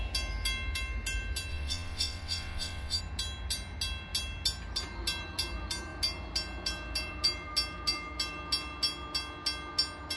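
Level-crossing warning bell ringing steadily at about four strokes a second, over the fading rumble of a passenger train moving away. From about four and a half seconds in, the crossing gate mechanisms hum with a slowly rising tone as the barrier arms lift.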